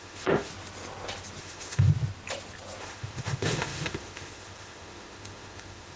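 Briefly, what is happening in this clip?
Small metal tools clicking and scraping against the plastic midframe of a BQ Aquaris E6 smartphone as it is unscrewed and pried apart. Irregular sharp clicks and snaps.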